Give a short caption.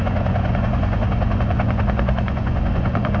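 Two-bladed helicopter coming in to land: a steady low turbine hum under a continuous rotor roar.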